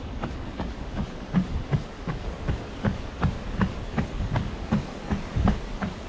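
A runner's footsteps on a boardwalk, in a steady quick rhythm of nearly three footfalls a second.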